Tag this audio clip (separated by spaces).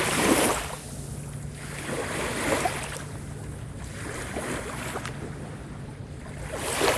beach breaking-waves coast coastal crashing field-recording ocean relaxing river sea seaside shore sound-of-water splash splashing surf water water-crash Water-sound wave waves